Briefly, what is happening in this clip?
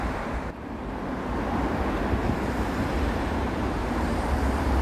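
Steady noise of heavy city road traffic, cars and buses rushing past on a multi-lane road.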